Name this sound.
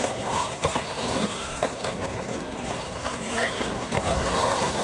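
RC truck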